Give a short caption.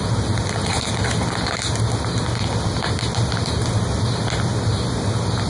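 Trading-card pack wrapper crinkling and rustling in the hands as it is handled to be opened.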